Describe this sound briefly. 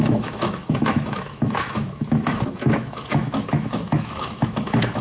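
A microfiber cloth being dunked, sloshed and squeezed in a bucket of soapy water: rapid wet sloshing and squishing in two long bouts.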